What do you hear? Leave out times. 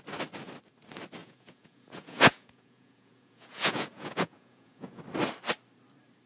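Handling noise from the handheld recording device as it is picked up and turned: hands rubbing and knocking against it right at the microphone, in a string of short scraping bursts.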